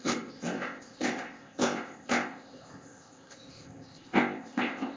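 Two tomcats squaring off: a run of short, repeated growling calls that slow and then stop, with three more calls near the end.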